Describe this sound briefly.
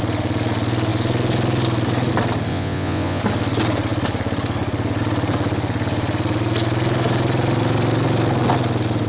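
Honda ATV engine running steadily under way, its pitch rising and falling a little with the throttle, with scattered short knocks and rattles as the machine jolts over the rough, muddy trail.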